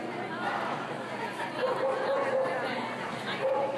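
A dog barking in short bursts, three quick barks about two seconds in and another near the end, over the chatter of people in a large indoor hall.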